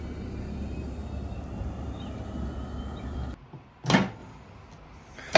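Steady low rumble of road noise inside a moving car, cut off suddenly about three and a half seconds in; after it come two short, loud, sharp noises about a second and a half apart.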